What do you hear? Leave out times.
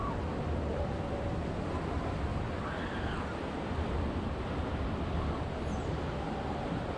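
Rushing, churning water of a river rapids ride flowing around the raft, with wind buffeting the microphone.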